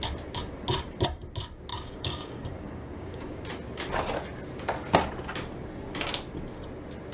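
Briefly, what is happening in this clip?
Small steel washers and nuts clinking and clicking as they are picked up and fitted onto the bolts of an aluminum bed plate, in scattered, irregular clicks and short scrapes.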